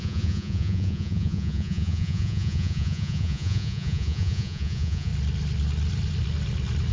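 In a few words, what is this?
car engine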